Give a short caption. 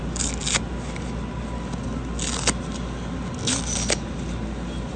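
Foam sponge being torn apart by hand.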